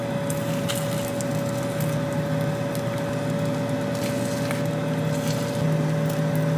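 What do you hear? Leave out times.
Kitchen utensils clicking and scraping against pans and a glass bowl over a steady mechanical hum.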